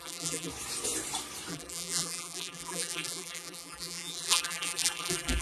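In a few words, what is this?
water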